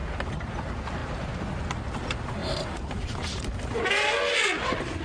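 Safari game-drive vehicle's engine running with a steady low rumble. About four seconds in comes a brief call that rises and falls in pitch.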